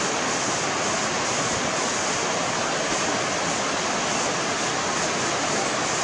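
Steady rushing of water spilling over a concrete weir into a shallow pool: an even, unbroken hiss with no distinct splashes.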